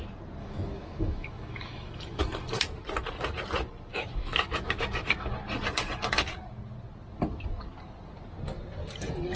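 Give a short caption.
Water sloshing and splashing as cut fish pieces are washed by hand in a pot at a kitchen sink, with clusters of sharp clacks and scrapes from a knife and steel pots. A steady low hum runs underneath.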